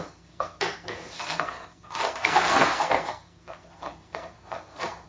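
Hands handling a cardboard toy box and its plastic-tabbed insert: scattered clicks and taps, with a longer rustling scrape about two seconds in.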